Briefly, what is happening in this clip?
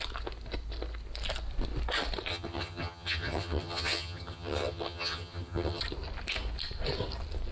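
Close-miked biting and chewing of fried pork ribs: a steady stream of short, irregular clicks and crunches from the mouth and food.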